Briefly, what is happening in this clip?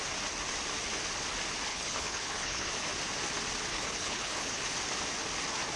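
Small waterfall cascading over rocks into a stream: steady rushing, splashing water.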